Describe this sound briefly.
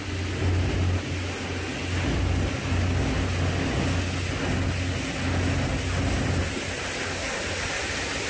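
Motorboats running fast on open water.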